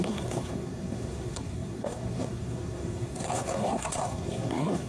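Small objects being handled close to the microphone: a sharp click about two seconds in, then short bursts of rustling and clatter in the last two seconds.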